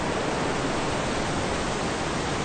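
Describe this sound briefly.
Creek rapids rushing close by, a loud steady roar of whitewater over rock.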